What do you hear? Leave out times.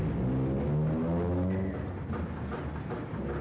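A motor vehicle engine running.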